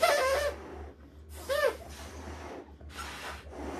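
People blowing up rubber balloons in separate hard breaths, three in all about a second and a half apart, each a burst of rushing air. Short squeaky pitched tones ride on the first two breaths, the first breath being the loudest.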